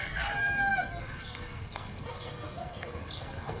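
A rooster crowing once, loud and about a second long, followed by a few short, high, falling chirps.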